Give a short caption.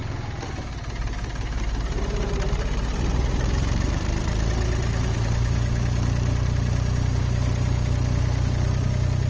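Old tractor engine running steadily as the tractor drives along carrying a wrapped bale on its front loader.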